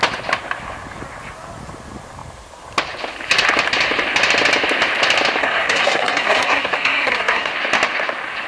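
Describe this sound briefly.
Heavy gunfire from automatic weapons: a dense, rapid crackle of many shots overlapping, with louder single cracks standing out.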